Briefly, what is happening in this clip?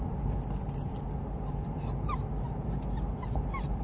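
A dog whining now and then inside a moving car over steady engine and road noise.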